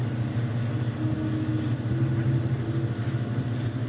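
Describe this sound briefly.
A boat's engine running steadily: a constant low drone with a wash of noise above it.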